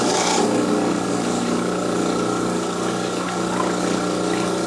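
GrowoniX GX Booster (BP6010) booster pump for a reverse osmosis water filter switching on suddenly and then running with a steady hum. A brief hiss comes about half a second in.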